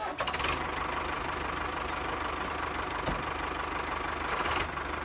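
A motor starts up and runs steadily, engine-like, then dies away near the end.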